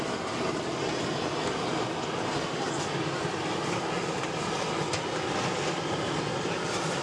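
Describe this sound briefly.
Handheld gas blowtorch running steadily, its flame singeing the hair off animal trotters.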